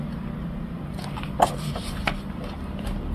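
Coloring-book paper page being turned by hand: faint paper handling with a couple of light clicks about one and a half seconds in, over a low steady hum.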